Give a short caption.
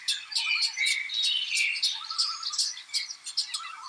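Chorus of forest songbirds, many overlapping chirps, trills and whistles.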